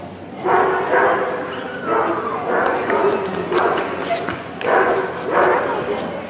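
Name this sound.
dog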